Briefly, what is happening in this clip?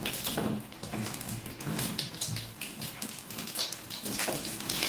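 Water thrown by hand from a small container splashing against the tiled walls and floor of a bathroom as it is rinsed, in repeated splashes.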